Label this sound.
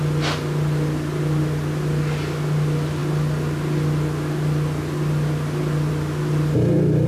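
drone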